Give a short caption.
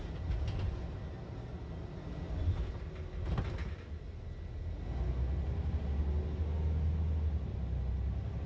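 Scania single-deck bus engine and drivetrain driven hard, heard from inside the rear of the saloon: a loud, heavy low drone with body rattles.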